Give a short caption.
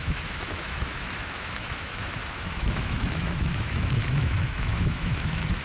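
Slabby pahoehoe lava flow front moving.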